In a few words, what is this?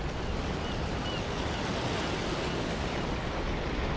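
ocean waves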